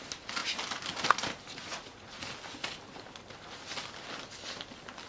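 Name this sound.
newspaper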